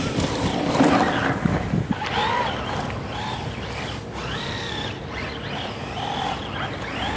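Traxxas Rally VXL's brushless electric motor whining, its pitch rising and falling again and again as the throttle is worked while the RC car drives and slides through snow. A sharp knock about a second in.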